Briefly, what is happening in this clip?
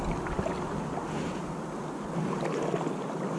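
Kayak paddle dipping and pulling through river water.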